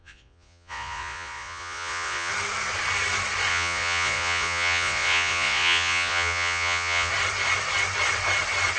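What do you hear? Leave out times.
Handheld electric mixer whisking batter in a plastic bowl.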